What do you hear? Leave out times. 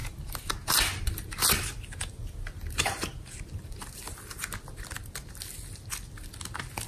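Slime and craft materials being handled.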